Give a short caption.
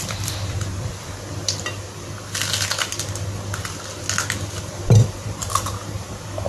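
Eating sounds close to the microphone: scattered small clicks and smacks of fingers picking at rice and fried food and of chewing.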